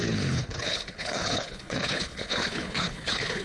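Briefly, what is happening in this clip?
Dirt bike engine revving hard on a steep climb, its pitch wavering as the throttle is worked.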